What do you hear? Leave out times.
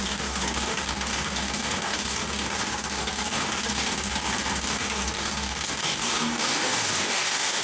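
Volkswagen Beetle's air-cooled flat-four engine idling shortly after a cold start.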